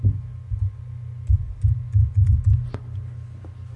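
Typing on a computer keyboard: a short run of separate keystrokes over about three seconds, as a word is typed into a text field.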